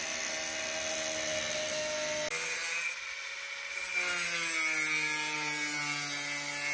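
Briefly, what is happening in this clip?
Angle grinder cutting into a car bonnet to open the hole for a bonnet vent. Its motor whine wavers in pitch as the disc bites.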